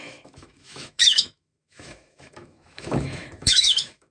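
Pet lovebird giving two short, shrill squeaky chirps, one about half a second in and one near the end, with the soft rustle of a paper napkin wiping along the cage tray in between.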